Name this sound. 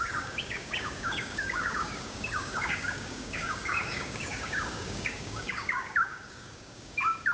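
bird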